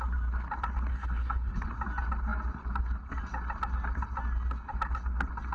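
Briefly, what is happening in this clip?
Ride noise from a camera mounted on a bike moving along a rooty dirt trail: a steady heavy rumble of wind and vibration on the camera housing, a busy rattle, and several sharp knocks from bumps.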